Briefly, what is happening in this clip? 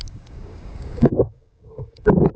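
Muffled underwater sound picked up by a GoPro in its waterproof housing: low rumbling and sloshing of water, broken by many irregular clicks and knocks.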